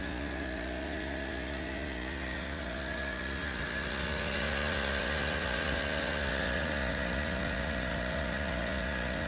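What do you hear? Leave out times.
Harbor Freight Storm Cat 900-watt generator's 63cc two-stroke engine running steadily under an electrical load.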